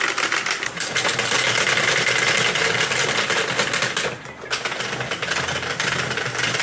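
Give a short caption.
A Sentro 48-needle plastic knitting machine being cranked in panel mode: a fast, dense plastic clicking and clattering as the needles cycle.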